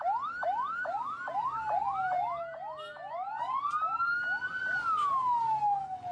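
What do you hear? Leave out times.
Ambulance siren passing close.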